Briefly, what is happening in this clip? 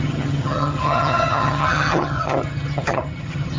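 A steel knife knocks and scrapes against a wooden chopping block as a dorado fillet is skinned and trimmed, giving scattered sharp taps.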